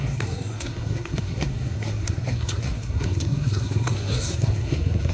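Crispy deep-fried chicken drumsticks being bitten and chewed: scattered sharp crunches and crackles of the batter crust, over a steady low hum.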